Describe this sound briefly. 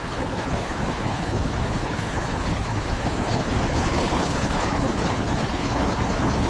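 Heavy demolition excavator's diesel engine running steadily as it works on a scrapped railcar: a low rumble under a continuous wash of noise that swells a few times.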